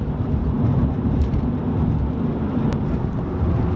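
Steady low rumble of road and engine noise inside a car cruising at highway speed, with a faint click about three seconds in.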